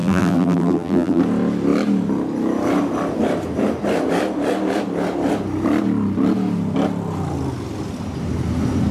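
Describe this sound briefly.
1955 Chevrolet driving, heard inside its cabin: the engine running under road noise.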